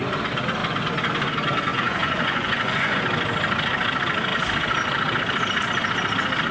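N gauge model train running on a layout: a steady mechanical running sound from the motor and wheels, growing a little louder about half a second in as it draws near.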